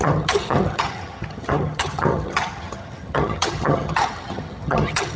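Table tennis rally: the ball clicks sharply off the table and the rubber-faced bats in quick, uneven succession, two or three hits a second.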